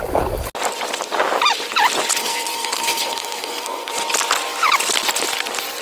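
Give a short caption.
Wind buffeting the microphone over sea noise.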